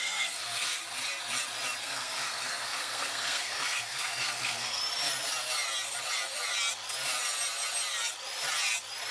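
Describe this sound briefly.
Handheld angle grinder with a flap disc grinding a steel knife blank: a steady rasping grind, the motor's whine wavering in pitch throughout.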